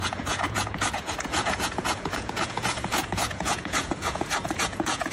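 Knife blade scraping a piece of birch bark in quick, repeated short strokes, shaving it into fine tinder for fire-lighting.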